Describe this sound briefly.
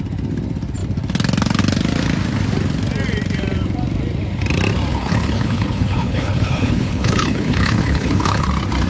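Small off-road vehicle engines running and revving through mud, the pitch rising and falling as the throttle changes. Voices are heard now and then.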